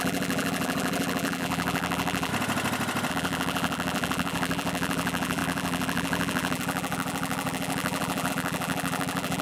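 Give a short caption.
Kohler V-twin engine of a Husqvarna YTH180 lawn tractor, just started, running.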